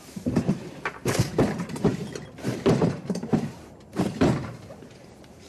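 Someone rummaging through wooden cupboards and drawers: doors and drawers knocking and banging, with things inside shoved about, in a quick irregular run of loud knocks and thuds that stops about four and a half seconds in.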